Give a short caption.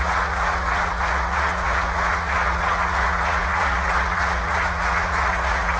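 A crowd applauding steadily: dense, even clapping from many hands.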